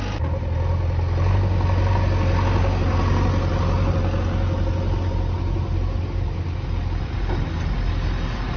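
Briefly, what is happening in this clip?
Diesel engines of a JCB 3DX backhoe loader and Tata tipper trucks running at a steady low hum, the sound changing abruptly a few times.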